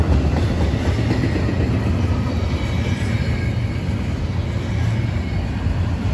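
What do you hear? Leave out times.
Double-stack intermodal freight train's container-laden well cars rolling past: a steady, loud rumble of steel wheels on the rails.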